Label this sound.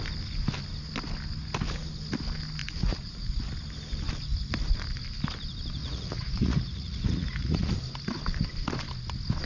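footsteps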